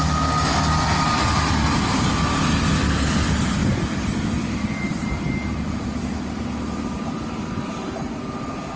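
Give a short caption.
Chiltern Railways Class 165 diesel multiple unit pulling away under power.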